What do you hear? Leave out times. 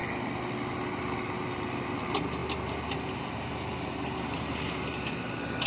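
Komatsu crawler excavator running under load as it tracks up the ramps onto a truck's deck.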